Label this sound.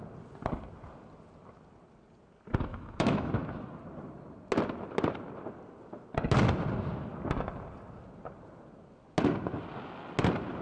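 fireworks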